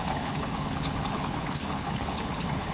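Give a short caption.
Small bulldozer's diesel engine running steadily.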